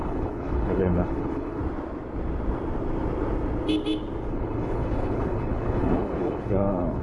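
Bajaj Pulsar 150 single-cylinder motorcycle running at road speed with wind rush on the microphone; about halfway through, a vehicle horn gives two short toots.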